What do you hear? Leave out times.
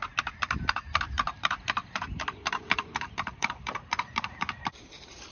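Paso Fino horse's hooves hitting pavement in its rapid, even four-beat gait.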